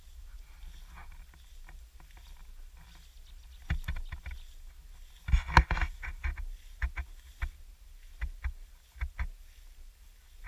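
Tall meadow grass swishing and rustling against someone walking through it. The sweeps come irregularly, loudest and thickest about halfway through, over a low steady rumble on the microphone.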